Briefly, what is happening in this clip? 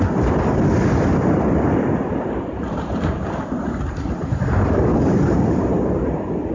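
Small sea waves breaking and washing up a sandy beach.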